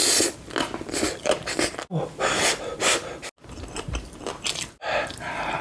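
Close-miked mouth sounds of eating shredded green papaya salad: a slurp of papaya strands at the start, then crisp crunching and wet chewing. The sound stops dead and restarts three times, as short clips are spliced together.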